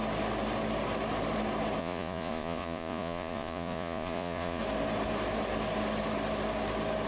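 Steady machine hum: a constant low drone with a couple of unchanging tones over a soft hiss, with no change or break.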